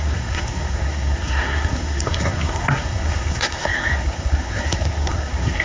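Saucy pasta being scooped with a serving spoon out of a pressure cooker's inner pot onto a plate: quiet handling sounds with a few sharp clicks of the spoon against the pot, the loudest about two and a half seconds in and again a moment later.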